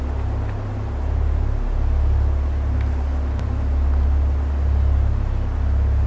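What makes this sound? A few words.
rumble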